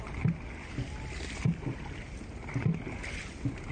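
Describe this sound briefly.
Dragon boat crew paddling in unison.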